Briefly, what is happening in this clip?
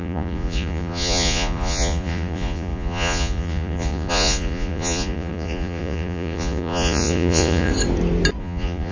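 Eating sounds: chewing and biting on instant noodles in black bean sauce and a fried egg, with irregular wet mouth clicks and a fork scraping on a ceramic plate.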